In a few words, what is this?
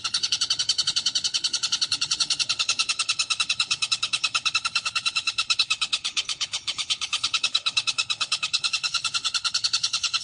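dollarbird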